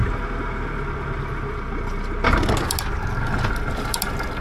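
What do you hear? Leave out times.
Boat motor running steadily.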